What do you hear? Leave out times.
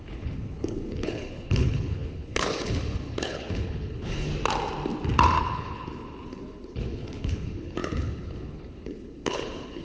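Pickleball rally: paddles popping against the hollow plastic ball and the ball bouncing on the hardwood floor, a dozen or so irregular sharp hits, some with a short ringing ping, echoing in the large gym.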